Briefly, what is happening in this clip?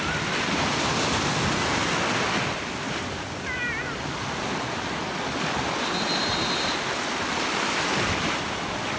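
Sea waves washing over a shallow reef shore.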